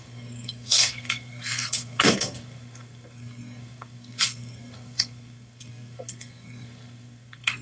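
A new USB cable and its packaging being unwrapped and handled: scattered clicks and rustles, with a sharp crackle about a second in and a heavier knock a little after two seconds. A faint steady low hum runs underneath.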